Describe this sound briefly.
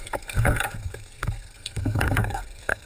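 Underwater sound of a freediving spearfisher's movements and gear.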